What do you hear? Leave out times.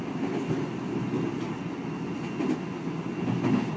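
Train running at speed, heard from inside the carriage: a steady rumble of wheels on track.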